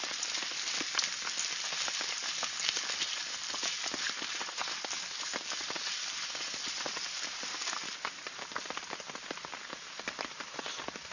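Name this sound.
rain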